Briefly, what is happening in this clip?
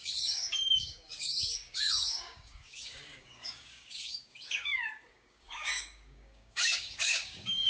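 Captive parrots in aviaries squawking and screeching, many calls overlapping, with a few gliding whistles.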